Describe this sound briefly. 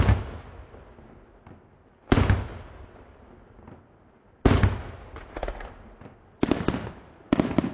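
Palmese Fireworks aerial shells bursting.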